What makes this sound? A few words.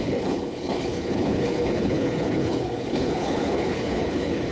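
train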